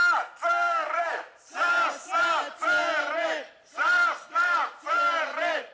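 Protest chant: a man shouting slogans through a megaphone with a crowd of protesters joining in, short shouted phrases repeating in a steady rhythm.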